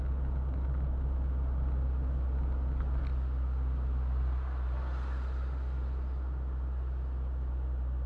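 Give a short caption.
Roadster driving on an open road: a steady low engine and road drone.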